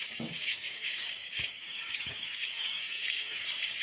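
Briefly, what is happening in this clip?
Recorded roosting chorus of edible-nest swiftlets (suara inap walet): many birds twittering in a dense, continuous mass of short high chirps, the call swiftlet farmers play to draw swiftlets to roost in a swiftlet house.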